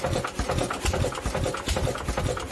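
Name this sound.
hit-and-miss engine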